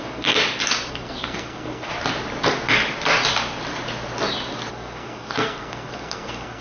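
Sticky white glue slime being kneaded and pulled up off a wooden tabletop by hand: scattered wet clicks and smacks, the loudest about half a second in. The slime is still sticky and stringy, only partly activated.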